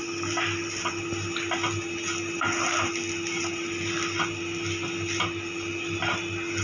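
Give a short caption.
Wooden spatula stirring and scraping a thick coconut-and-betel-leaf filling around a nonstick pan, with irregular light knocks against the pan, over a faint steady hum.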